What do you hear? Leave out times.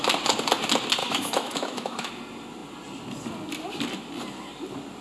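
Applause.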